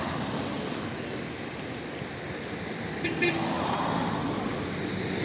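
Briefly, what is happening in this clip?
Road traffic: cars driving past close by one after another, each swelling and fading.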